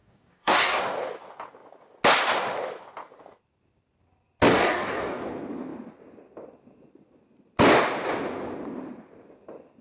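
Four single gunshots from a Mauser C96 pistol in 30 bore (7.63 mm Mauser), fired at uneven intervals about one and a half to three seconds apart, each followed by a second or so of echo.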